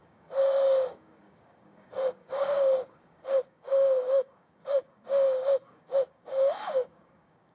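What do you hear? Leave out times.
Hand whistle: a person blowing into cupped hands, making a bird call. It is a long run of breathy hooting notes near one pitch, some short and some held, a few bending up and back down.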